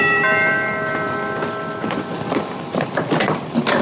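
A two-note door chime rings, its notes struck a fraction of a second apart and dying away over about two seconds, the signal that a visitor is at the front door. A few light clicks and taps follow near the end.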